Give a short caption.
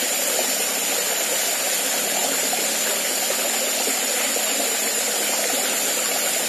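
Small rocky forest stream running over stones into a pool: a steady, even rush of water.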